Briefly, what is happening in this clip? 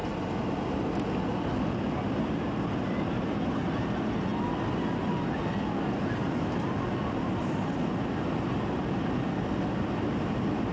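Steady cabin noise of a Boeing 737-800 with its CFM56 jet engines running at low power while the plane taxis, heard from a seat beside the wing.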